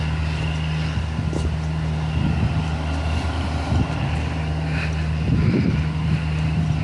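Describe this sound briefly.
Car engine running steadily at low speed with road noise, heard from inside the car, with a few low thumps.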